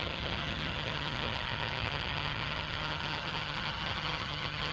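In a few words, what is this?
tractor engine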